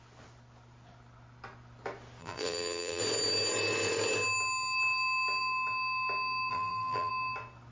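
Vintage clock's alarm going off: the hammer rattles rapidly against the bell for about two seconds, then the bell rings on more quietly and cuts off suddenly, over the faint steady ticking of the clock movement. The alarm is being tripped by hand while its trip wire is adjusted.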